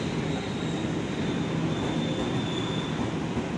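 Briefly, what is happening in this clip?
Passenger train coaches running through the station at speed without stopping: a steady rumble and rush of steel wheels on the rails. A faint thin high squeal comes and goes.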